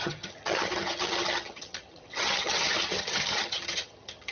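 Foil and plastic ration-pack pouches crinkling and rustling as they are handled, in two stretches of about a second each with a few light clicks between.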